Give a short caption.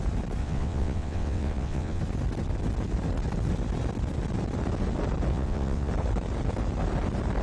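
Royal Enfield Bullet motorcycle riding steadily at road speed: its single-cylinder engine running under wind rushing over the microphone, a loud, even noise heaviest in the low end.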